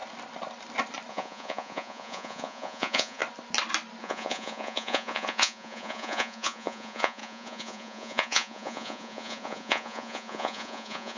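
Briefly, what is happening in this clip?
Screwdriver and pliers scraping and clicking against a small electric fan motor's steel stator as the old copper windings are pried and pulled out: irregular sharp metallic clicks and scrapes over a steady low hum.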